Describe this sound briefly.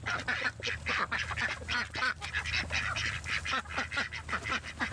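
Some clatter.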